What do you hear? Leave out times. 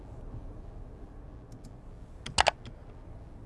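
Typing on a computer keyboard.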